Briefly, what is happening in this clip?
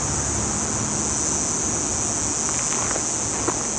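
Steady high-pitched insect drone throughout.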